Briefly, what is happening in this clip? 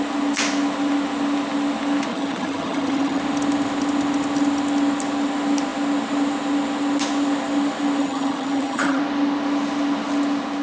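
A pillar drill spinning a wire or abrasive wheel in its chuck.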